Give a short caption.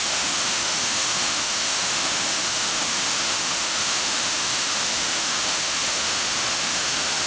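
Waterfall pouring over a rock ledge.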